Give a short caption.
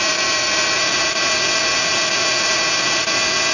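Heavily distorted, digitally effects-processed audio: a loud, harsh, steady hiss with a stack of tones that slowly rise in pitch throughout.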